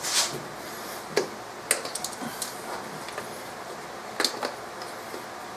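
Spark plug wire boots being handled and pushed onto the terminals of a new distributor cap on a Chevy 327 small block, giving a few scattered sharp clicks and light knocks.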